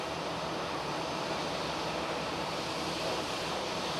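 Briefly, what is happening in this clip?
Jet engines of an Airbus A320-family airliner running steadily at low power as it turns and lines up on the runway, a constant whine over a rumble.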